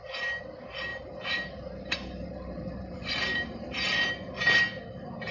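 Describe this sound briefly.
Homemade firecracker gun's steel rod and metal pipe scraping and clinking against each other as the rod is worked back and forth.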